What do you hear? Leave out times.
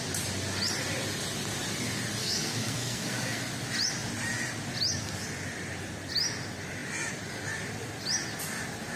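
Birds calling in a garden.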